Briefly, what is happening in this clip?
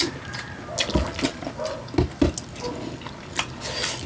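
Close-miked wet eating sounds from chewing and sucking on soft, sauce-coated adobo chicken feet.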